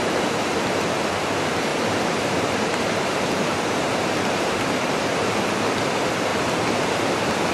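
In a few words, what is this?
river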